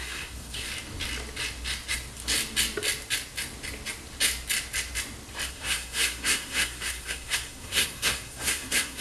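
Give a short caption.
Fine Marvel double-edge safety razor scraping through lathered stubble in runs of short, quick strokes with brief pauses between them, on a final pass against the grain.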